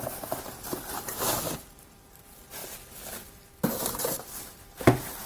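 Unboxing handling noise: a cardboard box being opened and a bubble-wrapped kettle and base pulled out, with rustling and scraping of cardboard and plastic wrap, a quieter lull in the middle, and a single knock about four and a half seconds in.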